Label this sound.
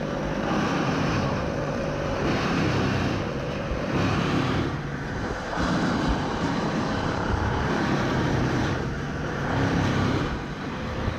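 engine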